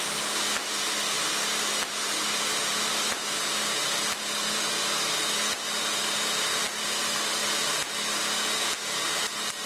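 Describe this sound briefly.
Home-built 16-inch Van de Graaff generator running, its motor and belt giving a steady whir with a hum.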